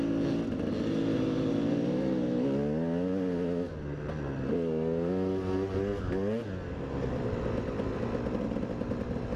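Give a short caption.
Dirt bike engine running hard under the rider, its revs climbing and dropping back several times as it accelerates along the track.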